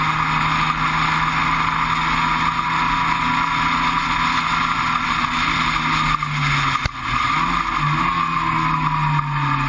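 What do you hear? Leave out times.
Sports racer's engine heard onboard under hard acceleration.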